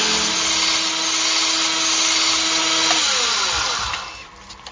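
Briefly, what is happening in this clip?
Belt grinder grinding the bevel of a steel damascus knife blade held in an angled jig. A few sharp clicks come first.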